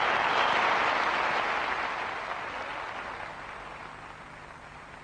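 Audience applauding, fading away steadily.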